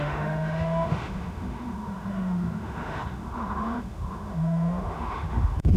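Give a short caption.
Drift cars heard from a distance, engines revving up and down over and over through their runs.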